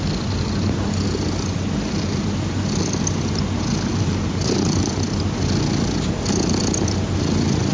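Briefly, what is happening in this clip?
Orange-and-white domestic cat purring steadily and faintly.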